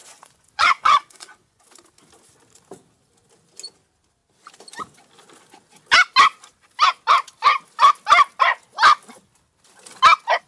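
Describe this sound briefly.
Young podenco puppy yapping.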